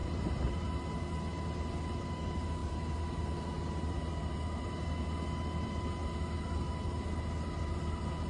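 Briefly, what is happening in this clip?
Helicopter engine and rotor noise heard from inside the cabin with the side door open: a loud, steady drone with a steady whine over it and rushing wind.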